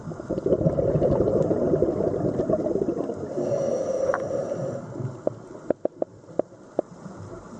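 Underwater ambience: a low rushing, burbling noise for about five seconds, then a handful of sharp clicks a little over halfway through.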